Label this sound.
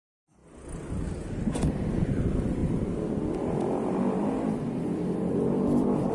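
engine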